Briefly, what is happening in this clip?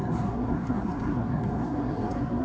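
Steady low background hum with a faint steady whine, and a few faint soft clicks.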